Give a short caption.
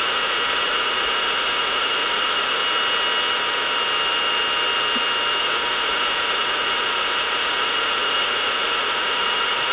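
xTool D1 Pro 20W laser engraver running a job.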